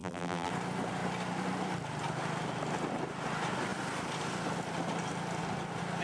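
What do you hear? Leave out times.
Small motorcycle engine running steadily, with road and wind noise from a moving tuk-tuk.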